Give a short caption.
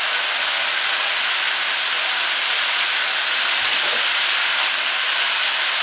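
Steady sizzling hiss of hot oil in a pan as a heap of fresh coriander leaves wilts on top of grated coconut and onions, with two faint soft knocks along the way.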